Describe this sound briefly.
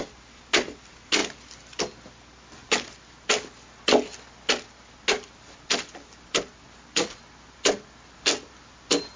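Axe chopping into a round timber, hewing a flat face along the log.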